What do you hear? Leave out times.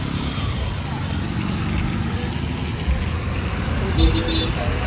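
Road traffic in a jam.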